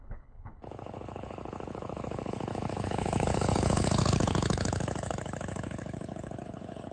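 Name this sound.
motorcycle engine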